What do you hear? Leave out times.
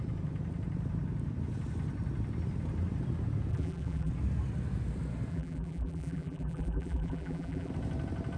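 Busy street noise.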